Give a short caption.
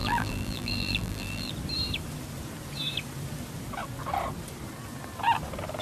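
A flock of brolgas calling.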